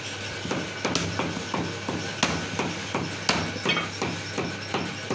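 A heavy butcher's cleaver chops through a rack of goat ribs on a wooden chopping block. The sharp strikes come in a fast, even series of about four a second, starting about half a second in.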